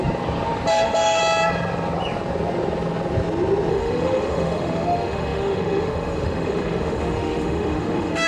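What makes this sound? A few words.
truck horn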